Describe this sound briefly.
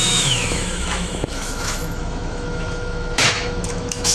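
Built-in restroom hand dryer whining up to a steady high pitch with a rush of air.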